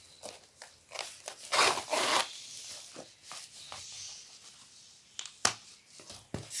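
Hand-beaded clutch bags being handled: faint rustling and small clicks of beads and fabric. A louder crunching rustle comes about one and a half to two and a half seconds in, and a few sharp clicks come near the end.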